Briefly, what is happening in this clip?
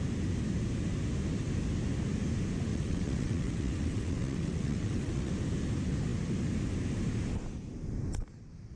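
Steady rush of fast whitewater below a dam spillway, mixed with wind buffeting the microphone.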